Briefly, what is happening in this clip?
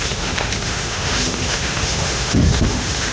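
Footsteps and rustling as people walk through grass and leafy vines, with many small crackles and swishes.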